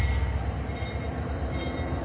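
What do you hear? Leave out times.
A slow Union Pacific freight train's lead diesel locomotives, a GE C44ACCTE at the front, rumbling as they approach, growing steadily louder.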